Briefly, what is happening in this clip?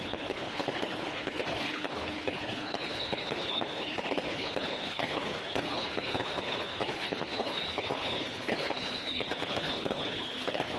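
Fireworks display: a continuous dense crackle of bangs and pops as shells burst.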